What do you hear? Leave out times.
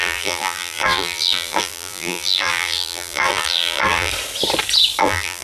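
Wooden spoon stirring a wet bread dough in a stainless steel mixing bowl.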